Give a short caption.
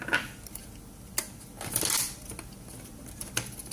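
Small clicks and handling noises from taking parts out of an opened plastic FPV goggle housing. The clicks are scattered and irregular.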